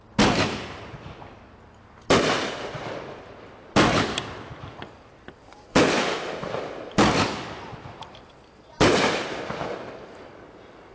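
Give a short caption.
A Big Fireworks 'Liquid Sunshine' 500-gram, 10-shot consumer firework cake firing.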